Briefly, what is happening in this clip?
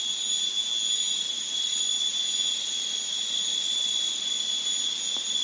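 A cricket's steady, unbroken high-pitched trill.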